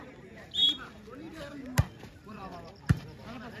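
A short, high whistle blast about a second in, then a volleyball struck hard twice: the serve about two seconds in and a return hit about a second later.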